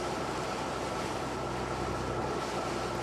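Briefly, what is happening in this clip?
A boat's engine running steadily underway, with a constant high whine over the wash of sea water and wind.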